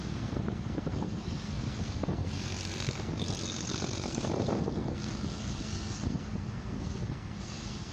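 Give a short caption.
Road traffic heard from inside a moving car: a steady engine hum under tyre and road noise.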